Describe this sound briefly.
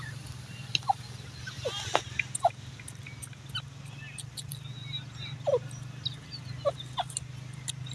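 Grey francolin giving short, soft chirping calls, about eight scattered through, with a few faint clicks, over a faint low steady hum.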